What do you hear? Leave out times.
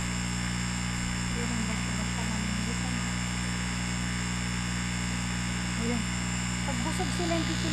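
A steady, unchanging low hum with a thin high whine above it, holding at one level throughout. Faint snatches of voices come through now and then.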